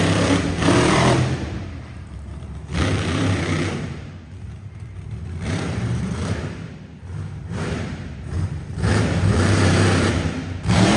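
Fire Hazzard monster truck's engine revving in about four loud surges, each rising and falling as the truck drives around the dirt track.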